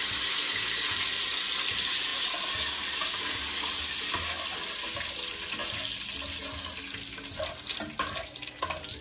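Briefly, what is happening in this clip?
Curry leaves spluttering in hot oil and ghee with whole red chillies and cumin for a dal tadka: a loud hissing sizzle that starts strong and slowly dies down.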